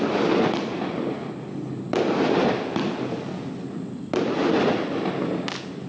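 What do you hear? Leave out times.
Consumer firework battery (Argento Blütenstaub) firing shot after shot.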